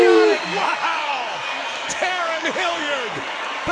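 Men's voices: a drawn-out, falling 'ooh' in the first half second, then shorter exclamations and talk.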